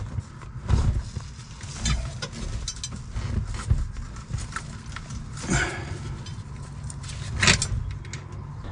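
Clinks and scrapes of hands working the shift lever and its rubber boot out of the transmission hole in a truck's cab floor, with sharper knocks about five and a half and seven and a half seconds in, over a low steady rumble.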